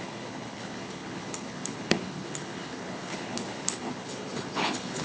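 A young sugar glider chewing cucumber: faint, scattered little clicks and smacks of its mouth, growing more frequent near the end.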